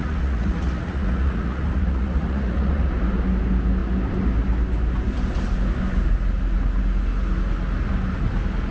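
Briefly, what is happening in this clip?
Road traffic on the seafront road: a steady low rumble of passing vehicles.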